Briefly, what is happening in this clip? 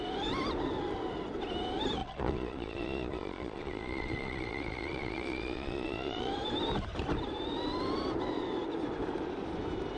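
Electric motor and drivetrain of an RC short course truck whining, the pitch rising and falling again and again with the throttle, over a loud steady rumble of small tyres on rough pavement.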